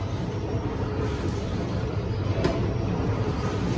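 Low steady room hum with a faint click about two-thirds of the way through, as the steamer tray is lifted off the rice cooker and set down.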